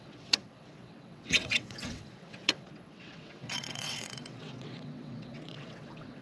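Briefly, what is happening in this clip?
Fishing rod and spinning reel being handled on a boat deck: sharp single clicks and knocks, with a few short rattling stretches of the reel being cranked.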